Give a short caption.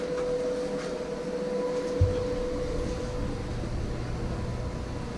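Steady machinery hum in a yacht's engine room, with a constant mid-pitched tone over a low rumble.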